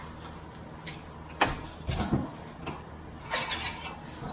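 3D printer kit parts being unpacked and handled on a table: several short rustles and knocks from parts bags and the box, over a steady low hum.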